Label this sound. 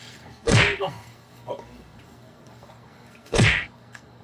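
thud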